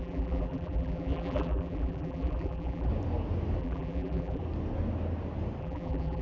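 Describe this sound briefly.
Metro escalator running.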